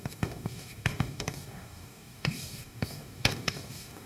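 Chalk writing on a blackboard: a string of irregular sharp taps and short scrapes as the chalk strikes and drags across the board, about eight strokes in all.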